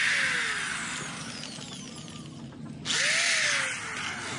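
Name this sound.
electric drill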